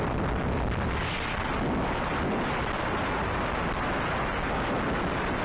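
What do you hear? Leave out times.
Go-kart at speed heard from its onboard camera: a loud, dense rush of wind buffeting the microphone mixed with the kart's engine, with no clear engine note.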